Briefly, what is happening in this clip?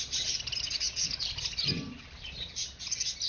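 A flock of budgerigars chattering and chirping continuously: many overlapping high, warbling calls at once.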